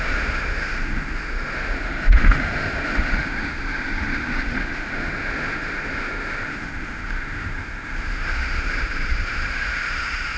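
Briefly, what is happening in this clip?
Skis sliding over groomed snow with a steady rushing hiss of wind and snow.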